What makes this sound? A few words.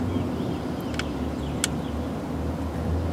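spark plug wire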